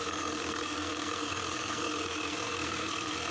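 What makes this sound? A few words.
chainsaw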